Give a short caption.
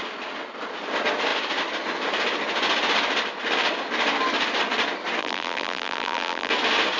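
Big Thunder Mountain Railroad mine-train coaster rattling and clattering along its track, heard from on board, with a dense run of rapid clicks and knocks.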